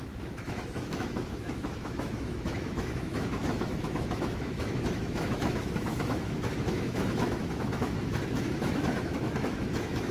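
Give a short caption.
New York City subway train of R62A cars running along a steel elevated viaduct: a loud, steady rumble with wheels clicking over the rail joints.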